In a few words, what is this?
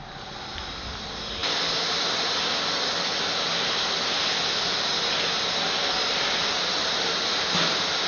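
machinery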